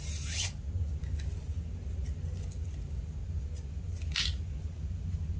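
Thin micro cord drawn through the weave of a paracord bracelet: a soft rustle about half a second in, then one short, sharp zip about two-thirds of the way through as a stitch is pulled tight.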